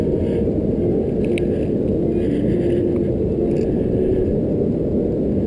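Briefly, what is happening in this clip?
Small outboard motor running steadily at low trolling speed, a low even drone with a faint wavering hum.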